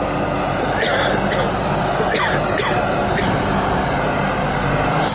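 Diesel engine of a JCB backhoe loader running steadily as the machine works up to a stranded truck, with four short sharp knocks in the middle. The engine note drops near the end.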